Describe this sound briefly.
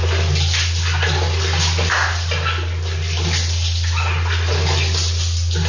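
Water running and splashing in a small tiled bathroom as a person washes their body and face, with irregular splashes over a steady low hum.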